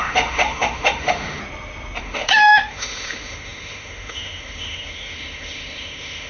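Chickens clucking in a quick run of short clucks, then one short, loud call from a bird about two and a half seconds in. Faint high chirps follow.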